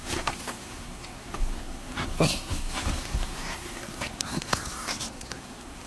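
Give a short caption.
Rustling and a few scattered knocks and thumps as a person gets up from a folding camp chair and sets a small dog down on it.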